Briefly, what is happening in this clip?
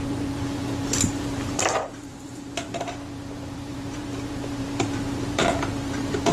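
Scattered light clicks and taps of small metal parts of a Rolleiflex Automat TLR's lens and shutter assembly being handled and fitted, as a screw is worked into place, over a steady low hum.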